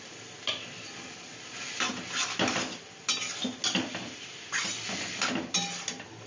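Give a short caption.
A flat metal spatula stirs chopped bottle gourd in a metal kadai, scraping and clinking against the pan at irregular moments.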